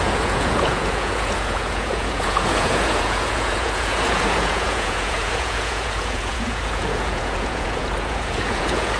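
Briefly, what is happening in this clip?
Shoreline ambience of wind and small waves on calm bay water.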